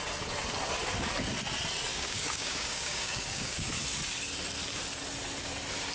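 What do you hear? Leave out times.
Wire shopping cart being pushed along, its wheels rolling and the metal basket rattling in a steady, continuous clatter.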